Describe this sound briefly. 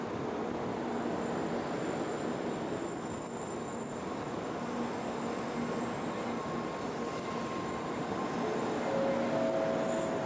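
N700 series Shinkansen electric train pulling slowly into a station platform: a steady rolling rush of wheels on rail and running gear as the cars pass close by. Thin high squealing tones come and go over it.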